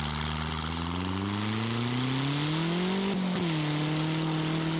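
Nissan D21 pickup's engine pulling under throttle, its pitch rising for about three seconds with a thin high whistle climbing alongside. About three and a half seconds in the revs drop sharply, then hold steady. The owner says it hits boost cut at full throttle because of a cracked vacuum line.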